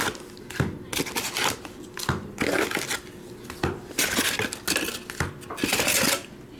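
Cardboard hobby box being handled: packs scraped and slid out of the box and its cardboard flap rustling. The sound comes as a series of short scraping, crinkling bursts, loudest about four and six seconds in.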